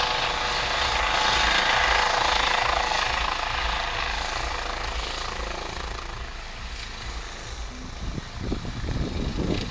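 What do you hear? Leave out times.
Medical helicopter descending to land, its rotors and turbine engine making a loud, steady noise.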